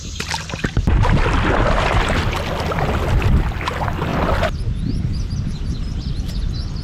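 Kayak paddling: paddle strokes splashing in the water with wind rumbling on the microphone, cutting off abruptly about four and a half seconds in. A quieter stretch of river ambience follows, with birds chirping.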